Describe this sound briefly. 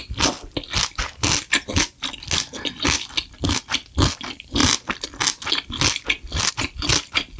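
Close-miked wet chewing and crunching of spicy seafood fried rice, a steady run of small mouth clicks and smacks.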